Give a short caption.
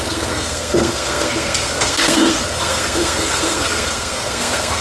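Potato chips frying in hot oil in a pan, a steady sizzle. A few sharp clicks cut through it.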